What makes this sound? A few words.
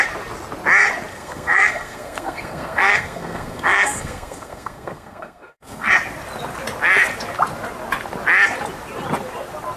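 duck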